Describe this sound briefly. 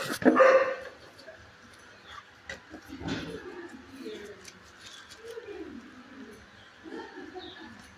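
A dog barking in a shelter kennel.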